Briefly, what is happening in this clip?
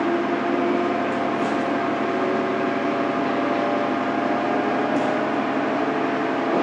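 Diesel railcar accelerating away from the station, heard from inside the cabin.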